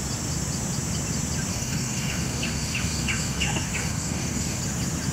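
Forest ambience: a steady high insect drone with a fast, regular pulse, over a low steady rumble. Short high bird notes drop in pitch, a few at a time, throughout.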